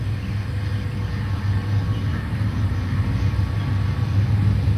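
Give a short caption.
Steady low rumble of distant city road traffic, growing slowly louder.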